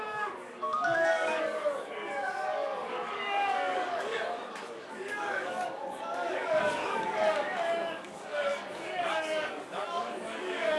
Loud party, drunk crowd
Party, chatter, cheer, club, crowd, drunk, loud, people, shout, walla